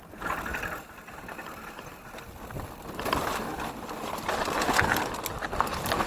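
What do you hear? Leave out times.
Mountain bike ridden over a rocky dirt trail, heard from a camera on the handlebars: tyres crunching over gravel and stones, with the frame and parts rattling and knocking at irregular moments.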